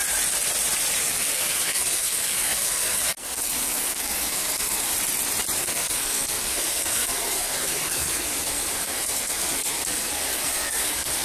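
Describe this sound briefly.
Heavy rain falling steadily, a dense even hiss.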